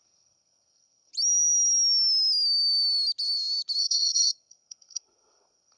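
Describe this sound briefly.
Homemade brass-tube hazel grouse call blown in one thin, very high whistle.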